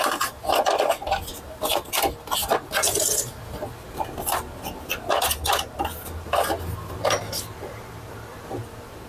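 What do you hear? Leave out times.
Plastic parts in the paper-feed area of an Epson L121 printer clicking, knocking and scraping as a part is worked back into place by hand.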